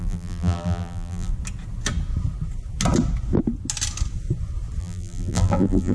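Pliers working a cotter pin out of the lower ball joint's castle nut: scattered small metallic clicks and scrapes of tool on pin and nut, a few in quick clusters around the middle and near the end.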